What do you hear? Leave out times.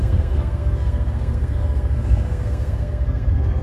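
A yacht's engine running steadily while motoring, a constant low drone with no change in speed.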